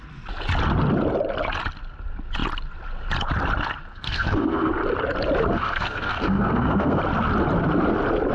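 Water rushing and gurgling around a camera held underwater beside the boat, full of bubbles. It comes in loudly about half a second in, with a few brief dips.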